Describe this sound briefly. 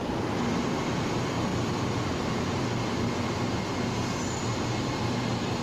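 CSR Zhuzhou AMY light-rail train running on the Ampang Line with a steady rumble.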